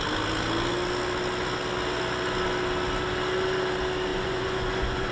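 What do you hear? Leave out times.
Rice combine harvester engine running steadily.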